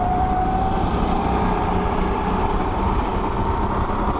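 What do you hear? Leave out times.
Go-kart engine running at racing speed, heard from on board.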